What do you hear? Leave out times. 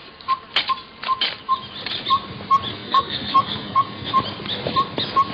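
Rural outdoor ambience.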